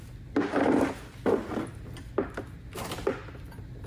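Four metal clunks, roughly a second apart and the first the loudest, as a bare 1275 A-Series engine block is turned over on an engine stand.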